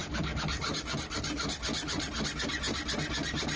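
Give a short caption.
Metal-cutting hacksaw sawing at an Ottolock's layered steel band held in a vice, a continuous rasp of fast, even back-and-forth strokes.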